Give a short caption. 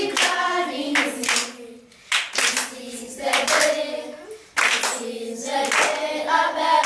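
A children's choir singing a hymn together, clapping their hands on a steady beat.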